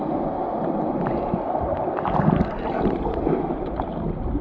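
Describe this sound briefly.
Muffled underwater sound from a camera held below the surface among swimmers: a steady rush of water with scattered small clicks and pops.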